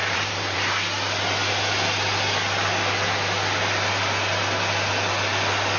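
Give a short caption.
Henry vacuum cleaner running steadily: an even rushing noise of motor and suction with a constant low hum underneath.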